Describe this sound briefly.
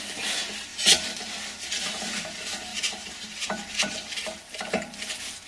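Metal clinks and clanks from a bolt-on puller and a hand tool knocking against a squirrel cage blower wheel's hub as the puller's bolts are turned in.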